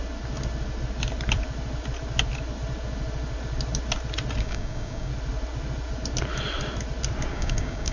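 Computer keyboard keys and mouse buttons clicking now and then, scattered single clicks over a steady low hum.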